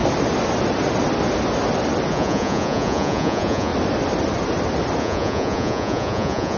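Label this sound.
stream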